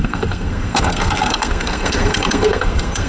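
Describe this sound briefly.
Irregular clicks, clinks and knocks of drinks containers and the lid of a cool box being handled in an open car boot, over a steady low rumble.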